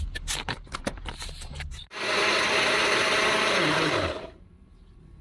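A few clicks and knocks, then an electric blender runs for about two seconds, grinding shallots, garlic, pepper, coriander and salt into a spice paste, and winds down as it is switched off.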